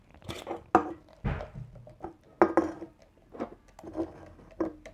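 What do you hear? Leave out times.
Close-miked handling of a plastic bottle of frozen strawberry soda, a plastic funnel and an aluminium can: a scattered series of sharp knocks, taps and plastic crinkles.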